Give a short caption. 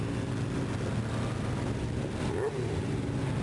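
Engines of a convoy of motorcycles running on the road, heard from among the riders.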